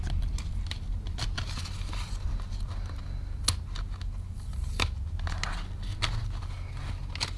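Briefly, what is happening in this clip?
Paper banknotes rustling and a clear plastic binder envelope crinkling as bills are counted and slipped inside, with a few sharp clicks.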